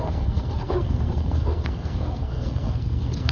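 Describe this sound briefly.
A large dog panting quickly and rhythmically, with a steady low rumble underneath.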